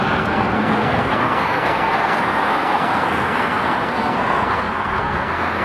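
Road traffic passing close by: steady tyre and engine noise from cars and trucks.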